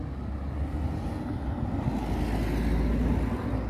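A car passing on the street, its engine and tyre noise swelling to a peak about three seconds in, then fading.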